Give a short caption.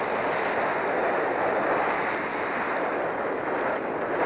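Wind rushing over the microphone of a camera riding on a bicycle on a fast road descent: a steady rushing hiss that swells and eases a little with speed.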